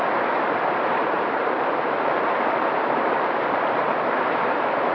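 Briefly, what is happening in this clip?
Mountain stream flowing over rocks: a steady, unbroken rush of water.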